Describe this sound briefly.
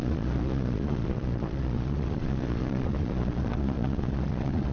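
Bass boat's outboard engine picking up from a low hum.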